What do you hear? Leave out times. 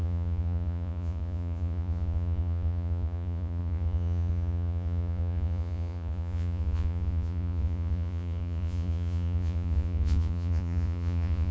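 Steady low rumble of a Metronom double-decker regional train running along the line, heard from inside the passenger coach, with a few faint clicks from the wheels and track.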